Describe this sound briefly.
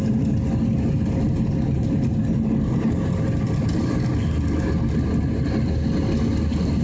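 Airbus A320 jet engines and rushing air heard from inside the cabin over the wing during the climb after takeoff. The noise is loud and steady.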